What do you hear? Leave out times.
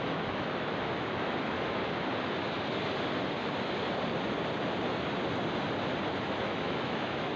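Steady rush of surf breaking and washing up a sandy beach.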